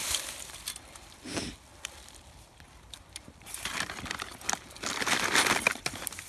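Plastic pellet bag crinkling as it is handled, loudest in a longer stretch about two-thirds of the way through, with a few light clicks.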